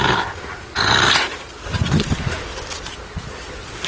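Corgi puppy barking twice at close range, followed about two seconds in by a short low rumble.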